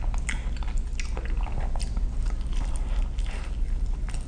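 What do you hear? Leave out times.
Close-miked biting and chewing of a breakfast burrito in a flour tortilla: many short wet mouth clicks and smacks in an uneven run.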